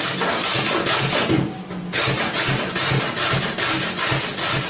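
Carrot being grated on the coarse side of a metal box grater standing on a wooden cutting board: quick, even scraping strokes, about three a second, with a short break about two seconds in.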